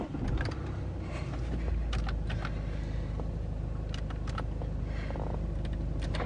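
A car's diesel engine started by push button: a brief crank about half a second in, then a steady low idle. Several sharp clicks of dashboard buttons being pressed sound over the idle.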